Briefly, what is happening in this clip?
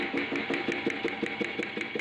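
Single-piston car-wash pressure pump running on its electric motor.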